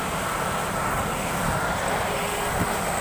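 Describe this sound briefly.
Road traffic passing close by: a steady engine rumble from passing vehicles, including a sedan and a small box truck.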